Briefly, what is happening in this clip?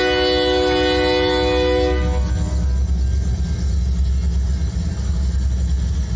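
Train horn sounding over the rumble of a train.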